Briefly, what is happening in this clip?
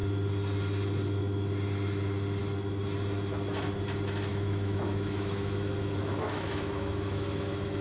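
Kone MonoSpace machine-room-less traction lift car travelling upward, heard inside the car: a steady low hum with a few faint clicks along the way.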